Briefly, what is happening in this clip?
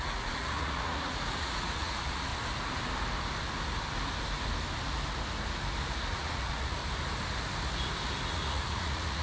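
Steady road traffic noise of cars driving along a multi-lane road, a continuous wash of tyre and engine sound.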